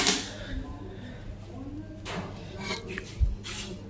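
Aluminium cooking pot with a steamer plate being lifted off the stove and set down: a sharp metallic clank at the start, then handling rattles and a dull thump near the end.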